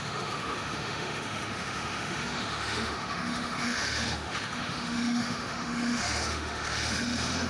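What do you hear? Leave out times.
A motor vehicle engine running steadily.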